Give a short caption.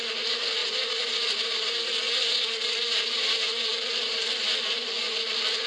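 A swarm of honeybees flying around their hive, a continuous dense buzz with a slightly wavering pitch.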